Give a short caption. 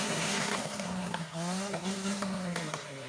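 Off-road 4x4 buggy's engine revving hard under load in deep mud, in repeated rising and falling surges.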